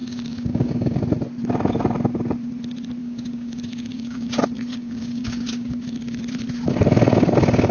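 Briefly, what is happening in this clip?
A plastic scratcher scraping the latex coating off a scratch-off lottery ticket, in several short bouts of scratching.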